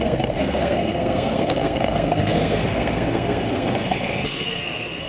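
Wind buffeting the microphone of a bike-mounted camera while riding, a loud rumble that eases off near the end.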